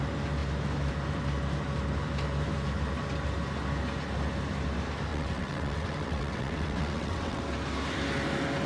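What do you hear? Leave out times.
1950 Ruston Hornsby 35 HP diesel engine running steadily and driving belt-driven grain mill machinery, a low even drone throughout.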